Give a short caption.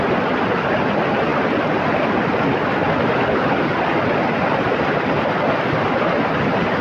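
Steady rushing of a flowing river, an even water noise that does not change.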